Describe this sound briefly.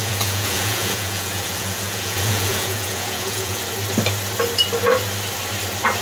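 Onions and spice paste sizzling in hot oil in a non-stick kadai, stirred with a spoon, with sharp spoon clicks against the pan.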